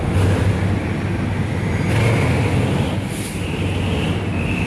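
GE 'GEK' diesel-electric locomotive pulling into a platform, its engine running with a steady low rumble. A few short hissing bursts come through, and a high squeal starts a little past halfway.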